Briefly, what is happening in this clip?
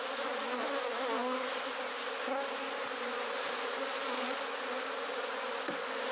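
A mass of honeybees flying around an opened hive, a steady even buzzing hum.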